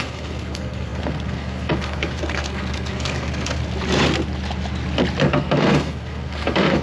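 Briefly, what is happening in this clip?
Rusted old wood stove being dragged up a brushy, snowy bank on a tow truck's winch line: irregular cracks and crunches as it breaks through brush and crusted snow. Under it runs the steady low hum of the tow truck's engine idling.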